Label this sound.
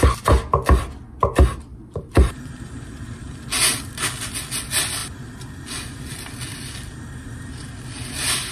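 kitchen knife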